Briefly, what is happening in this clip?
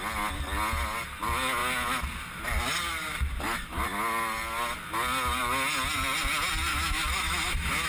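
85cc two-stroke motocross bike engine revving up and falling back again and again as it is ridden hard on a dirt track, easing off briefly a couple of times for corners. Wind rumbles on the microphone throughout.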